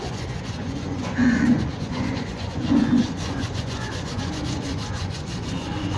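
Soaped steel wool scrubbing rust off the chrome spoked rim of a Yamaha RX 135 motorcycle wheel, in rhythmic back-and-forth strokes a little more than one a second.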